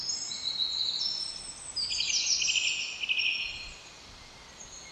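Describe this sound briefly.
Woodland songbirds singing: quick, high-pitched chirps and trills in clusters with short lulls between, over a faint low rumble.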